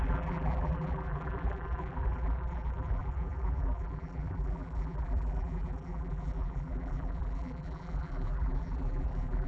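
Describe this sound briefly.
GEPRC CineLog 35 FPV drone's motors whining.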